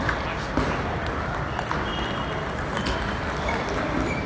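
Scattered, irregular sharp clicks of celluloid-style table tennis balls striking tables and paddles, over a steady hum of a large hall.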